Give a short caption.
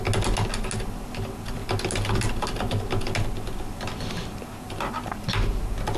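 Typing on a computer keyboard: runs of quick keystrokes broken by short pauses.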